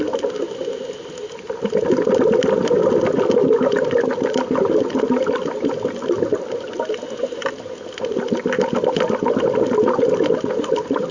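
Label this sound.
water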